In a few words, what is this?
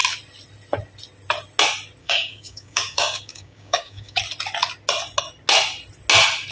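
spoon and bowl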